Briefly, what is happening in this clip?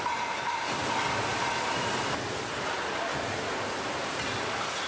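Concrete roof tile production line running.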